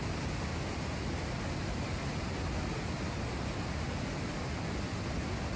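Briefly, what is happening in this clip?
Barron Falls in full flood after heavy cyclone rain: a loud, steady roar of water plunging down the gorge's cliff face.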